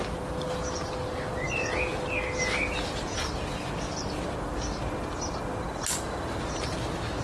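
Two sharp plastic clicks of quick-release strap connectors snapping together, one at the start and one near the end, over steady outdoor background noise. A bird chirps a few times in the middle.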